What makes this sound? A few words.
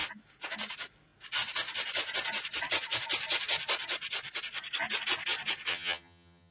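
grater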